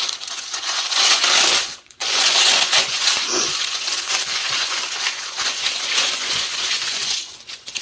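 Clear plastic bag crinkling and rustling as it is opened and handled, with the small plastic packets of diamond painting drills inside shifting against each other; the crinkling dies down near the end.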